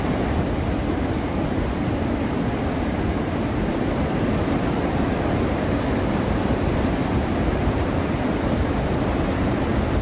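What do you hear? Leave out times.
Iguazu Falls: a large waterfall's heavy, unbroken rush of falling water, loud and steady throughout.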